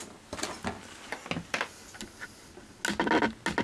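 Handling noises around a cardboard shipping box and a folding knife. A sharp click comes at the start, then scattered light taps and scrapes, then a fast run of rattling clicks near the end.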